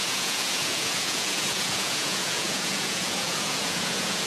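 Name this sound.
rushing noise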